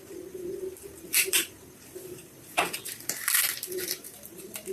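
Crisp, brittle cracking of a hollow fried panipuri shell being broken open with the fingers: a couple of sharp cracks about one and a half seconds in, then a longer crackle around three to three and a half seconds in.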